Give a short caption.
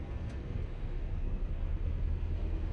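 Truck's diesel engine running at low speed as the lorry creeps along a ferry's vehicle deck, heard from inside the cab as a steady low rumble.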